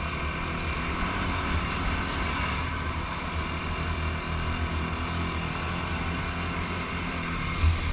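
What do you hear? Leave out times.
Dirt bike engine running steadily while riding a dirt trail, heard close up from the bike itself.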